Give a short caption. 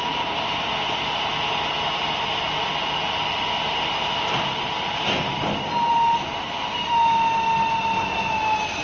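Container reach stacker running as it lifts a container.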